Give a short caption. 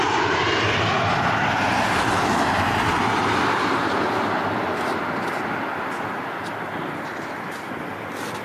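Airbus A321 jet airliner on final approach passing low overhead.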